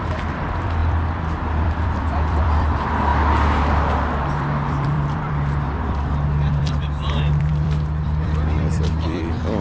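A car engine idling steadily, a low hum that stays even, under the background voices of a crowd.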